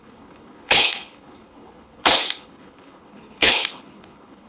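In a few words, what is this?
air gun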